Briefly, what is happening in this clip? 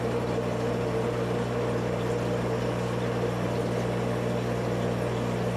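Reef aquarium's water pumps running with a steady low hum over a constant rush of flowing, trickling water.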